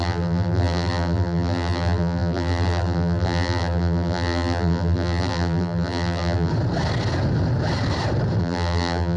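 Electric guitar played through a large board of effects pedals, giving a loud, dense, distorted drone that pulses evenly about one and a half times a second.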